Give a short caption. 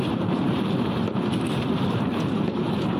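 Roller-type concrete pipe spinning machine running, its steel mould turning on its rollers as concrete mix goes in: a loud, steady noise with no let-up.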